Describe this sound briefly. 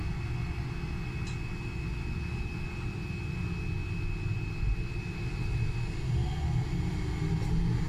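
Solaris Urbino 12 Hydrogen fuel-cell electric bus driving, with a low rumble throughout.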